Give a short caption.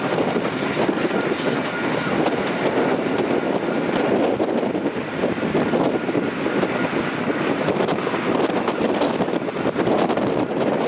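K class steam locomotive K153 passing close by with a rake of red heritage carriages and a T class diesel at the rear: a loud, steady rush of wheels on rail with clicks over the rail joints.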